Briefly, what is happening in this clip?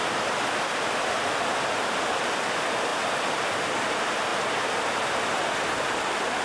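White water rushing over rocks in a cascade or rapids, a steady, even rush of water.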